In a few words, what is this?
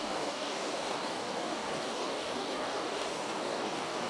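stream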